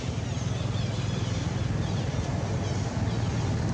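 A motor vehicle running on the road: a steady low engine rumble, with faint high chirps over it.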